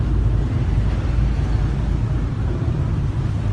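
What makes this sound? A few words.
vehicle engine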